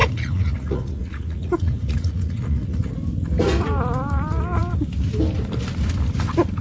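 A puppy whines once near the middle, a single wavering call about a second long, over a steady low rumble with a few short clicks.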